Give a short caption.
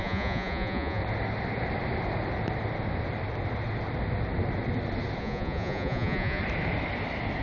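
Steady heavy rain with wind rushing over a phone's microphone, and the hiss of car tyres on the wet road.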